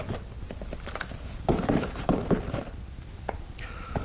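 Used coffee grounds being shaken out of a carton onto the compost in a plastic worm bin: soft rustling with a few sharp knocks about two seconds in, as the carton is knocked to empty it.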